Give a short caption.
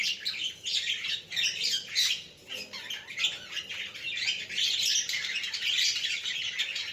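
A group of caged budgerigars chattering together: a dense, unbroken run of quick high chirps, warbles and squawks that swells and eases off with short lulls.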